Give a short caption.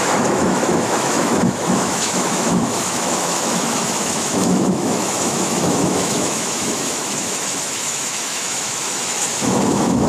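Thunderstorm.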